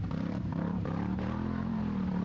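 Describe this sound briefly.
Polaris Sportsman HighLifter ATV engine running under throttle through mud, its pitch rising and falling as the rider works the throttle.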